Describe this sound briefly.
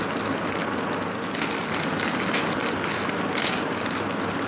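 Plastic courier mailer bag and paper wrapping crinkling and rustling as the package is opened and the folded clothing pulled out.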